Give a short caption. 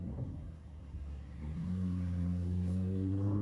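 Car engine revving up.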